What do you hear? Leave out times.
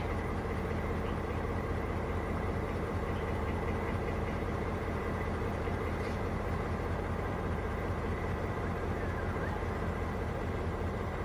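Diesel railway engine idling with a steady low hum.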